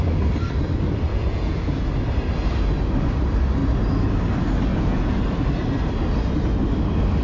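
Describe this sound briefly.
Freight cars of a long mixed freight train rolling past close by: a steady rumble and clickety-clack of steel wheels over the rail joints.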